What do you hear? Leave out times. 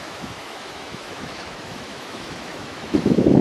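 Small waves washing onto a sandy sea shore, with wind buffeting the microphone.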